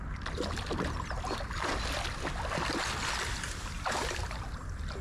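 Water splashing and sloshing in small irregular strokes, with a steady low rumble underneath.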